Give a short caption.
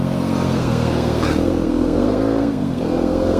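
Enduro motorcycle engine under way on a trail, its revs rising and falling over and over as the throttle is worked. A couple of brief sharp knocks cut through.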